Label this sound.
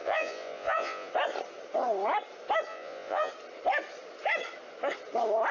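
dog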